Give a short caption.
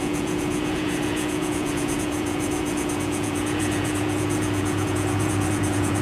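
Colored pencil stroking and rubbing on paper in soft scratchy shading strokes, over a steady low hum.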